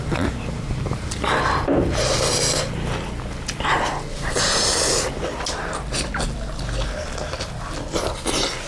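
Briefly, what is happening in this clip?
Close-miked eating sounds of a person eating rice and chicken curry by hand: chewing, lip smacks and many small wet clicks scattered throughout.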